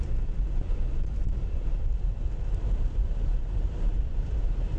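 Steady low rumble inside a moving car's cabin: engine and tyres running on a snow-packed highway.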